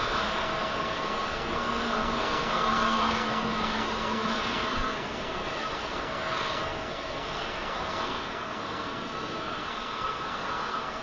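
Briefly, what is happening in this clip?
Boeing 737-800's CFM56 jet engines whining through the landing rollout: a steady rumble with several held high tones.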